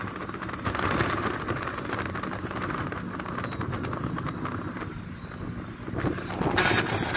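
A car driving, heard from inside the cabin: steady road and engine noise with a continuous patter of small rattles, turning louder and hissier near the end.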